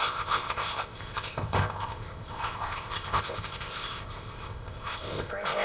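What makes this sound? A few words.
paper rubbing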